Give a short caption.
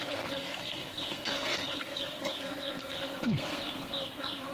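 Insects calling around the stream.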